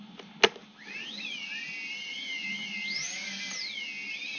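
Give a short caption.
Emax Tinyhawk micro quadcopter's brushless motors spinning up after a single sharp click and whining at idle as several close high tones.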